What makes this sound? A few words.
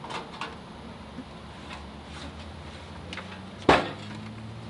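knocks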